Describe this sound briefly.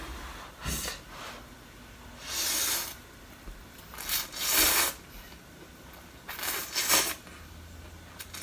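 Instant ramen noodles being slurped: a run of short, hissy slurps, about eight in all, with chewing in the pauses between.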